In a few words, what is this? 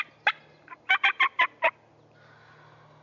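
turkey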